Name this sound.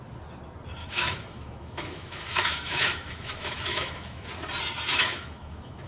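pizza peel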